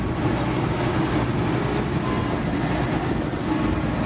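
Amphibious DUKW tour vehicle driving on the road, heard from inside its open-sided passenger cabin: a steady, loud engine and road rumble.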